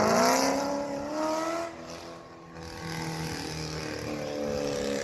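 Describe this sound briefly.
C7 Corvette Grand Sport's 6.2-litre LT1 V8, breathing through long-tube headers and an off-road X-pipe, accelerating hard.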